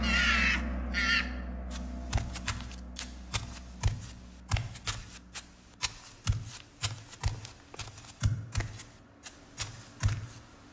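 A couple of short, harsh call-like sounds at the start, then a run of irregular sharp clicks, each with a soft low knock, about one or two a second.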